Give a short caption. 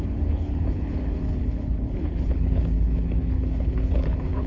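Bus engine and road rumble heard from inside a moving bus: a loud, low, steady drone.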